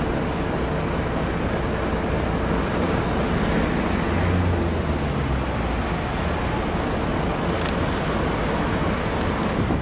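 Wind buffeting the microphone over road traffic noise. A faint steady tone fades out about four seconds in, and a few sharp clicks come near the end.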